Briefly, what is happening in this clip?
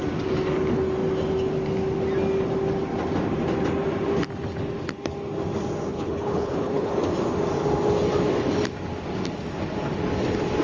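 R142A subway train pulling out and gathering speed on elevated track.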